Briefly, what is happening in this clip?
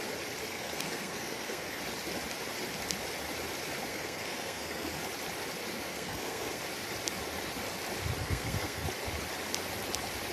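Shallow mountain river running over a rocky bed, a steady rush of water over stones.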